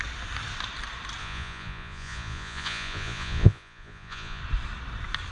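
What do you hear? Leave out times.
Ice hockey skates carving and scraping on rink ice, picked up by a body-worn GoPro with low rumble on the microphone.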